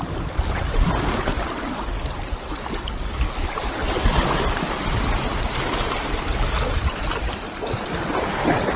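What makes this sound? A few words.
waves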